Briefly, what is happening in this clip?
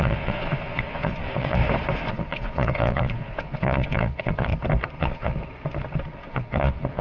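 BMW F650GS Dakar's single-cylinder engine running at low speed over a rough dirt track, under a steady stream of irregular knocks and rattles as the bike jolts over the ruts.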